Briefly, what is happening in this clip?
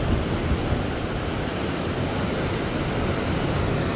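Rough sea surging and breaking white over the rocks, a continuous wash of surf that swells and eases with the waves, with wind buffeting the microphone.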